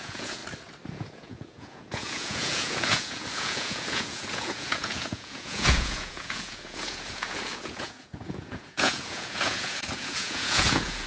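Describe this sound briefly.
Rustling and handling noise as dry bags are carried in and set down inside a tent-fabric awning room, the fabric brushing and shifting.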